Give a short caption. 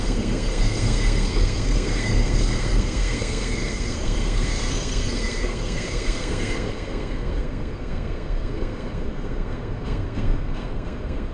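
New York City subway train heard from inside the car, its wheels and running gear rumbling steadily on the rails.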